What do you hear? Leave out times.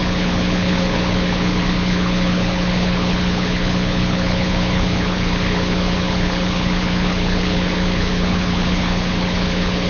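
Steady hiss with a constant electrical hum, unchanging throughout with no other sound: the noise floor of a poor-quality videotape recording.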